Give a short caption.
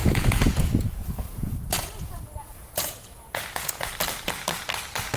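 Paintball markers firing: a few scattered single pops.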